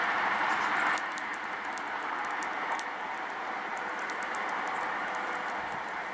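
High-speed diesel train (an InterCity 125 HST) running away from the listener: steady noise of the wheels and rear power car, dropping sharply about a second in and then going on at a lower, steady level.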